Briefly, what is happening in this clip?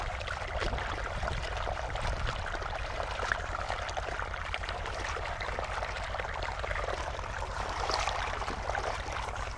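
Shallow water running steadily over gravel, with light splashing and a few faint clicks of stones as chromite ore gravel is washed by hand in it. A steady low hum runs underneath.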